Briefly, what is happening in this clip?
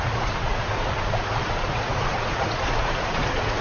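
A forest stream running with a steady rushing sound.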